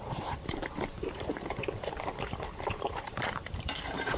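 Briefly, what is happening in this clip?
Close-miked eating of wide Chinese glass noodles in a spicy kimchi sauce: slurping the noodles in and chewing them, with irregular wet mouth clicks and smacks.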